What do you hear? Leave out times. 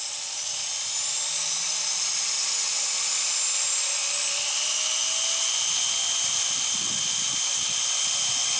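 Corded Makita half-inch-chuck drill spinning up to speed and running steadily as a small pilot bit cuts through the thin sheet-steel floor of a pickup bed.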